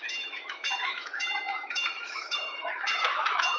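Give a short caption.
Miniature railway train running along its track.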